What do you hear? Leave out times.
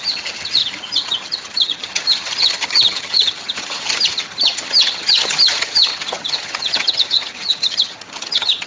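Baby chicks peeping almost without pause: many short, high, falling chirps. Light clicks come from their pecking and scratching on newspaper.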